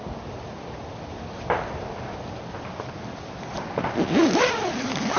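A tent's door zipper being drawn open, a run of rasping zipper sweeps that rise and fall in pitch, starting about four seconds in after a single click.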